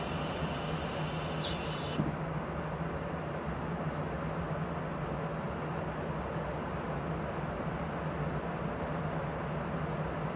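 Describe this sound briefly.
Steady drone of a KC-135 Stratotanker's engines and airflow heard inside the boom operator's pod, with a constant low hum.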